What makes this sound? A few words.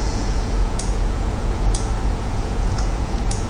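computer mouse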